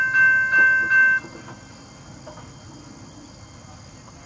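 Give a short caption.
Railroad crossing bell ringing in quick, even strikes while the crossing gates come down.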